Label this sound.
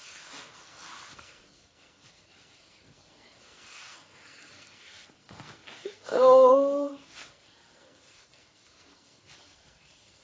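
voice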